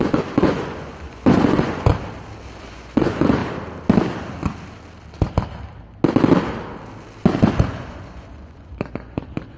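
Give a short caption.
Aerial fireworks going off.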